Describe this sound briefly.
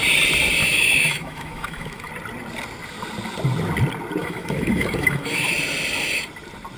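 Scuba diver breathing underwater through a regulator.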